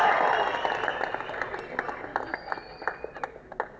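Audience applause that dies away over the first couple of seconds, thinning to a few scattered hand claps near the end.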